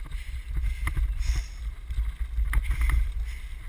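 Wind rumbling on a helmet-mounted camera's microphone during a dryland dog-sled run, with irregular knocks and rattles from the wheeled rig rolling over the trail.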